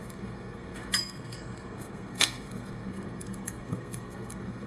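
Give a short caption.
Small metal clicks and ticks of an Allen key working screws out of a steel pump flange plate.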